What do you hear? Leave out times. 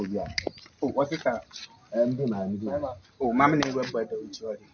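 People talking in the Nzema language over a steady, high-pitched insect trill, crickets, that runs on beneath the voices.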